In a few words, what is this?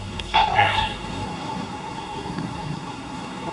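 cat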